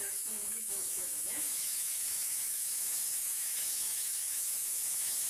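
Chopped onions and ginger-garlic paste sizzling in hot oil in a steel kadai as they are stirred with a spatula: a steady, loud hiss.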